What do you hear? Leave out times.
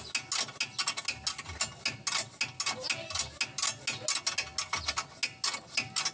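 Hand ratchet wrench clicking rapidly as it is swung back and forth, turning a bolt behind the front brake caliper and steering knuckle.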